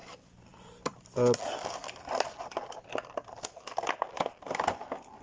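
Clear plastic blister packaging of a Pokémon card box crinkling and crackling as gloved hands handle it, in a run of short sharp crackles and clicks.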